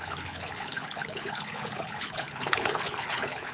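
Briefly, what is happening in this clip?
Water from a pond fountain splashing and trickling steadily into a small koi pond, with now and then a sharper splash.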